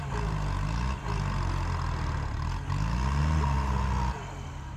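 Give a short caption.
Kubota tractor's diesel engine working under load as its front dozer blade pushes against a tree stump, the engine note rising and falling as it strains.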